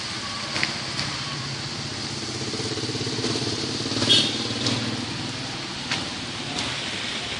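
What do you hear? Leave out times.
Steady heavy rain falling on pavement and a roof, with a few sharp drips or taps.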